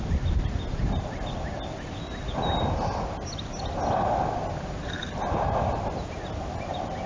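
Soft breaths through the nose right at the microphone, about one every second and a half, with a few faint knocks near the start.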